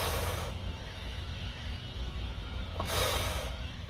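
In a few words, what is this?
breathing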